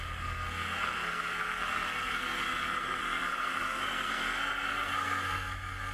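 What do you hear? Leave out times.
Yamaha JR120 paramotor engine running steadily in flight, a constant droning whine with no change in throttle.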